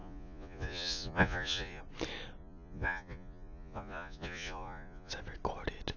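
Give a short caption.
A person whispering softly, with short pauses between phrases.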